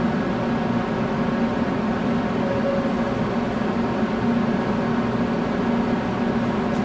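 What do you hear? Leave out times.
Steady hum of a Shinkansen train standing at the platform with its on-board equipment running, after the doors have closed for departure.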